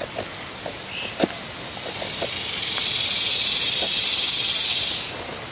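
An insect buzzing, a loud even high hiss that swells in about two seconds in and dies away about three seconds later. Under it, small clicks of a knife carving a green stick.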